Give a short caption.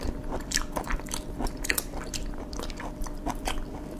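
Close-miked mouth sounds of eating whole shell-on prawns: many quick crunches and cracks as the shells are bitten, with wet chewing and a few longer sucking sounds.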